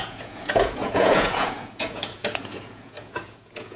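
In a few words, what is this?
handling noise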